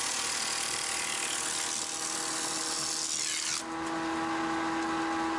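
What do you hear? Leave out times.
Log-notching machine working a rounded log: the electric motor hums steadily while the cutter rasps through the wood.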